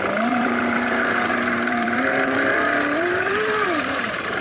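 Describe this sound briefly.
Electric motors and gearboxes of several scale RC crawler trucks whining as they crawl over loose dirt, the pitch rising and falling with the throttle.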